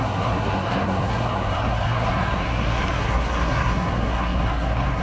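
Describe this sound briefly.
Engine of a walk-behind double-drum roller compactor running steadily as it rolls and compacts the soil fill over foundation footings.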